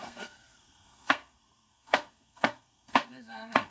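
Kitchen knife chopping food on a cutting board: six separate, sharp knocks at an uneven pace, roughly one every half second to second.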